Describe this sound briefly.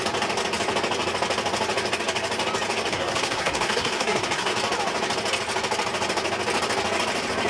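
Big Thunder Mountain Railroad mine-train coaster's lift chain and anti-rollback ratchet clattering in a fast, steady rhythm as the train is hauled up the lift hill.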